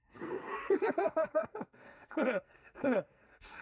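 A man laughing hard, in rapid runs of pitched 'ha' pulses at about five a second, in two runs with a short break between them.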